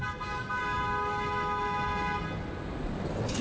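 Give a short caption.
City traffic noise, a steady low rumble of passing vehicles.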